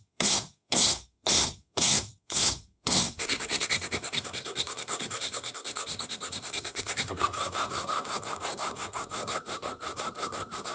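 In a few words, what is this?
sanding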